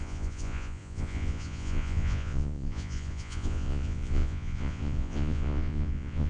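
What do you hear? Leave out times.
Wind buffeting the microphone over the low rumble and rattle of a mountain bike rolling fast over rocky dirt singletrack, with a few sharp clicks and knocks.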